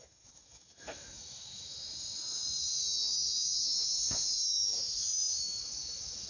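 An insect's high, dense buzz that swells over a few seconds and then stops abruptly near the end.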